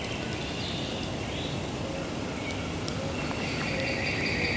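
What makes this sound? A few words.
animal call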